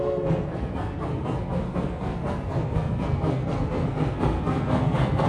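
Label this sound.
steam train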